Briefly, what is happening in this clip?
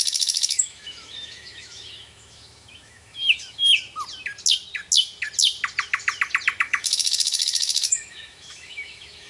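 Common nightingale singing.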